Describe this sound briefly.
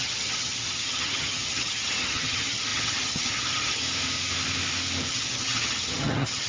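Compressed-air paint spray gun hissing steadily while spraying paint, with brief dips a few times and a steady low hum underneath.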